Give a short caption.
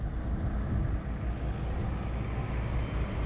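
A diesel yard tractor drives slowly past the truck cab.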